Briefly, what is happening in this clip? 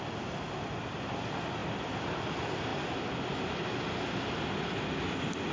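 Electric locomotive hauling a container freight train on approach.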